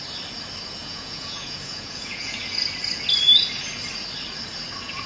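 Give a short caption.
Insects trilling steadily.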